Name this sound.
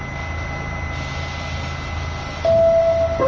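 subway door chime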